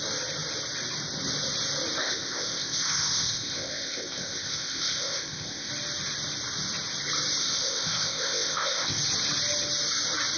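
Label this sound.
water tap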